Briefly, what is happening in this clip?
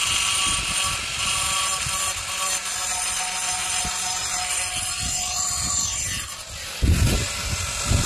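Angle grinder with a diamond cutting blade running against a granite stair step, roughening the surface to make it anti-slip. The grinding is loud and continuous, rising and falling as the blade is pressed and worked across the stone.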